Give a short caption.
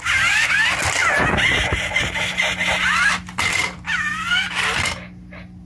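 Toy robot dog's small geared motors whirring and its plastic gears and limbs clattering as it pushes up into a handstand and drops back onto its feet, the motor whine wavering up and down.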